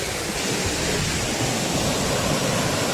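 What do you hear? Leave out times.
Waterfall pouring into a rock pool: a steady rush of falling water.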